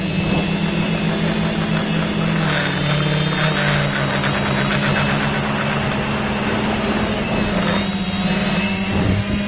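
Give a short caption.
Multirotor drone's motors and propellers running with a steady, loud buzzing whine, heard from the drone's own camera.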